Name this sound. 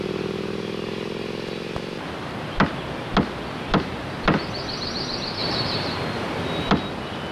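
hammer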